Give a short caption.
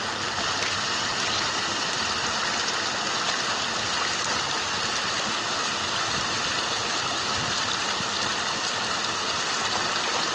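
Steady rushing water noise, with a few small splashes and sharp clicks as a nylon gill net and a caught fish are handled in the water.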